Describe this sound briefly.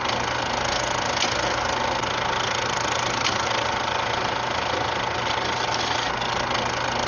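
Film projector running.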